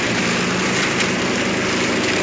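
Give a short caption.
Murray lawn mower's small engine running steadily under load while mowing and bagging leaves, with a light crackle of leaves and twigs going through the deck.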